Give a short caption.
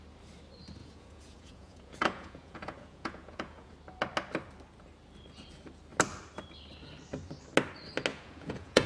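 Irregular sharp plastic clicks and knocks as wiring connectors and harness clips are pushed into place on a Range Rover Evoque's front door with its trim panel off.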